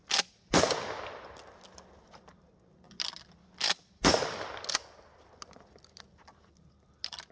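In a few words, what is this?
shotgun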